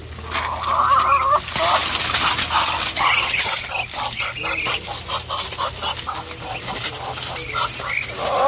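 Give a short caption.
A flock of Muscovy ducks, ducklings and a hen feeding on watermelon rinds in dry leaves: rapid pecking and rustling clicks.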